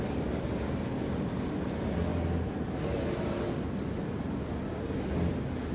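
Steady machine drone of a garment factory floor with industrial sewing machines running, with two brief, louder low stretches, one a couple of seconds in and one near the end.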